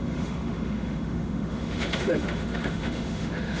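Steady low room hum, with faint rustling and a short murmured sound from about halfway through.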